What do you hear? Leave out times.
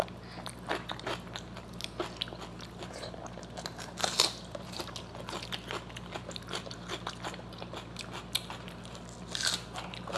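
Close-miked eating with the fingers: chewing and crunching of crispy fried food such as pakodas and papad, a run of short sharp crunches and mouth clicks, over a low steady hum.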